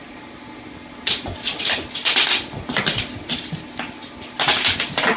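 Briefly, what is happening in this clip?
Egyptian Mau kitten batting and chasing a piece of candy across a wooden floor.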